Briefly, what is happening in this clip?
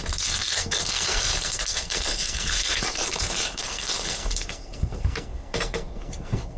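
Handling of a cardboard trading-card hobby box and its wrapped card packs.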